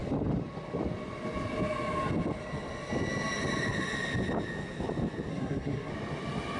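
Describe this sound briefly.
LNER Azuma (Hitachi Class 800-series) train running slowly past along the platform. A rumble of wheels on rail sits under a whine from its traction equipment that holds steady tones and steps between pitches.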